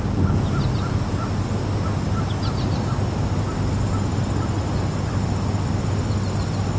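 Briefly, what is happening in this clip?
Outdoor ambience: insects trilling steadily and high over a low, even rumble.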